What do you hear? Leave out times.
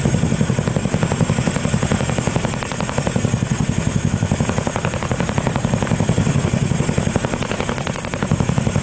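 Boeing CH-47 Chinook hovering low overhead, its tandem rotors beating steadily with a rapid pulse over a constant high whine.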